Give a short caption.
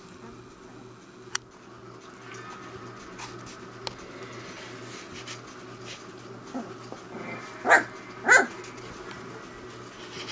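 Three-week-old Saint Bernard puppies giving short high-pitched cries.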